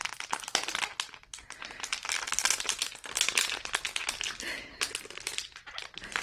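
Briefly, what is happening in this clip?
Empty plastic water bottle crackling and crinkling as a small dog bites and chews on it, in irregular bursts of sharp crackles.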